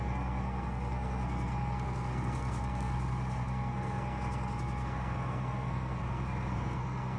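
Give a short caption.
Small car ferry's diesel engine running steadily.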